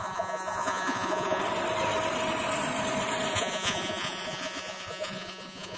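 Model diesel locomotives passing close by with a steady whine, followed by the rolling of the container cars. The sound is loudest as the locomotives go by and fades as the cars follow.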